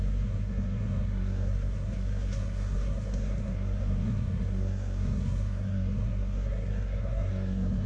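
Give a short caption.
Caterpillar tracked hydraulic excavator's diesel engine running steadily as the machine works in the brush and tracks along.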